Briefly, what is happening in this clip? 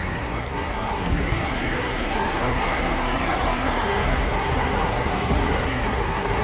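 Street traffic noise.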